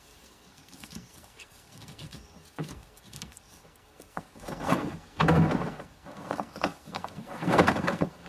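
Corrugated plastic hose and its fittings being handled: soft clicks at first, then two louder spells of rubbing and knocking in the second half as the hose is pushed onto the sewer-outlet adapter and bent over to the portable tank.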